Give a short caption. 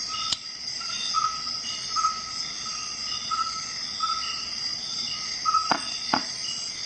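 Steady high-pitched insect trill with short chirps repeating throughout, as of crickets.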